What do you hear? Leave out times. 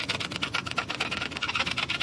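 A pin punching holes in aluminium foil stretched over a hookah bowl: a fast run of small ticks and crackles.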